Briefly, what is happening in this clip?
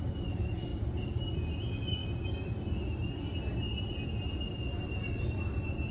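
Interior ride noise of a moving Kawasaki Heavy Industries C151 metro train: a steady low rumble from the running gear.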